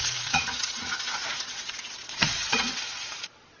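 French toast, bread soaked in egg whites, sizzling in a hot nonstick frying pan, with two knocks about two and a half seconds in. The sizzle cuts off suddenly near the end.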